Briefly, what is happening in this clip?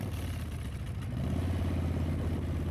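Motorcycle engine running while riding, its pitch rising and falling with the throttle and dipping several times as it slows and picks up again.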